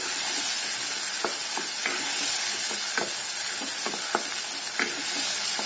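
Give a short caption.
Onion-tomato masala paste sizzling in hot oil in a non-stick kadhai while it is stirred: a steady frying hiss with scattered short clicks. The masala is being fried (bhuna) until the oil separates from it.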